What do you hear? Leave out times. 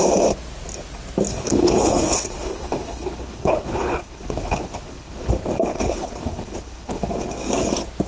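Gift-wrapping paper rustling and crinkling in irregular handfuls as a present is unwrapped by hand, with a few sharp clicks and knocks on the tabletop.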